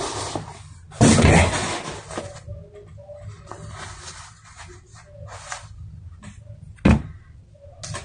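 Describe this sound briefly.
Hands unpacking a pen-style tattoo machine: rustling of the box and a cloth drawstring pouch.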